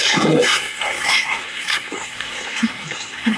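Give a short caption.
Shallow stream water splashing and sloshing in irregular bursts as a wading man moves his hands and legs through it.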